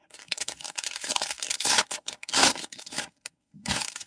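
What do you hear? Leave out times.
Silver foil wrapper of a 2020 Bowman baseball card pack being torn open and crinkled by hand.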